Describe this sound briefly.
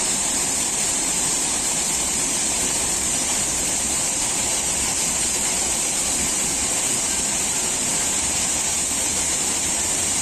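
Davis Falls (Patale Chhango) in rainy-season flood, a heavy torrent plunging into a rock gorge: a loud, steady rush of falling water.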